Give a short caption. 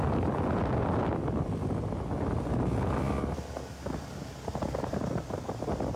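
Wind buffeting the microphone on a moving motorcycle, over the low steady hum of its engine.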